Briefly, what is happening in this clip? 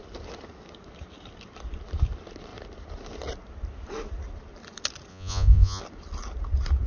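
Golden-mantled ground squirrel nibbling a potato chip.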